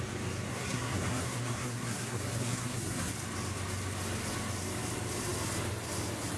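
BNSF intermodal freight train passing, with the diesel locomotives at its tail running with a steady low hum over the noise of wheels on rail. The level eases slightly about five and a half seconds in as the locomotives go by.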